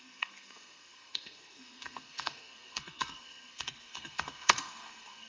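Computer keyboard typing: slow, uneven keystrokes, one clearly louder than the rest near the end.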